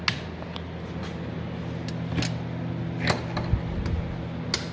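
Torque wrench tightening the new cylinder bolts to 42: a handful of sharp, irregularly spaced clicks over a low steady hum.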